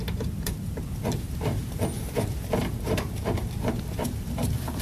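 Quarter-inch nut driver turning the mounting screws of a refrigerator water inlet valve into the sheet-metal cabinet: faint, irregular small clicks and scrapes of the driver and the metal parts being handled.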